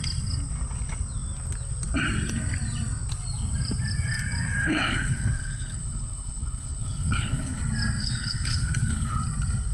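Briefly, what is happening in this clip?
Rural outdoor ambience: a steady high-pitched insect drone.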